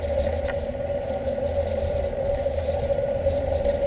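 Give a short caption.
Mountain bike rolling along a paved lane, picked up by a handlebar-mounted camera: steady tyre and riding noise with a constant hum, low wind rumble on the microphone, and a couple of small rattling clicks.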